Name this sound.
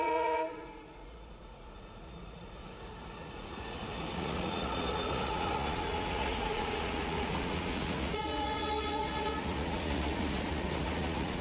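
freight train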